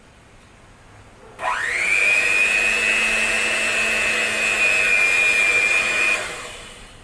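Electric hand mixer switched on about one and a half seconds in, its motor whine rising quickly to a steady pitch as the beaters work the frosting, running for about five seconds before it is switched off and spins down.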